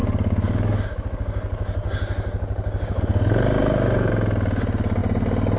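Suzuki DR650's single-cylinder engine running steadily, dropping to a slow, pulsing idle about half a second in, then revved up again around three seconds in and once more near the end. The bike is trying to get moving on soft, loose dirt.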